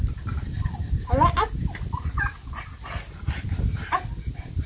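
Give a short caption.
Bulldog puppy giving a few short whines that rise and fall in pitch, over a low rumble.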